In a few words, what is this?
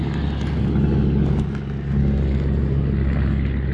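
engine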